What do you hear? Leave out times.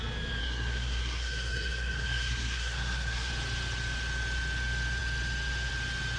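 Handheld power tire grinder working the tread of a dirt late-model racing tire on a tire-prep stand. A steady high-pitched motor whine sits over a grainy hiss and a low hum, with only slight wavers in pitch.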